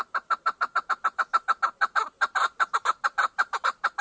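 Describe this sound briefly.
Caged chukar partridge calling.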